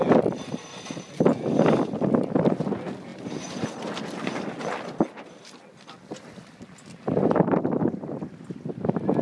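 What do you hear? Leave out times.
Wind on the microphone and indistinct voices of the crew aboard a sailboat under way, the noise rising and falling in uneven surges.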